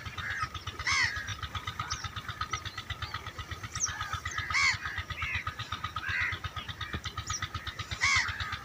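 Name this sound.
crow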